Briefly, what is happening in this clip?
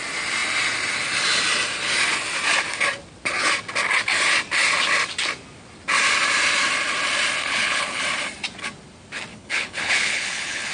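Polystyrene foam slab sliding and scraping across the cutter's board as it is fed through the hot wire.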